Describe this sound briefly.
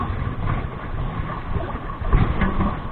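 Wind rumbling on the microphone, with rustling and a few light knocks from a fishing rod, reel and dry bag being handled.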